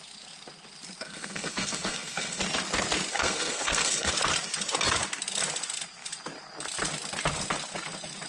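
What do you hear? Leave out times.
Mountain bike riding down rough rock steps past the camera. The tyres and frame clatter over the stone.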